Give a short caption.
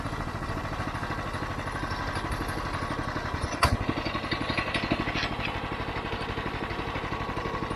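Snezhny Region SR-21 motorized all-terrain vehicle's engine running under way at a steady speed.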